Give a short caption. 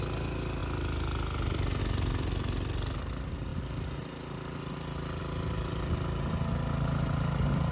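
Craftsman gas snowblower engine running steadily while clearing deep snow. Its sound shifts abruptly a few times.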